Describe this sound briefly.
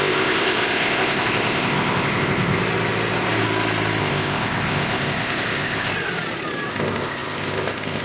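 Massey Ferguson 5425 tractor's four-cylinder diesel engine running steadily.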